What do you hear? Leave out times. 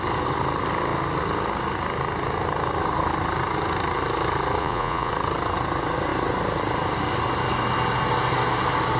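Medical helicopter taking off: steady turbine whine and rotor noise as it lifts off and climbs.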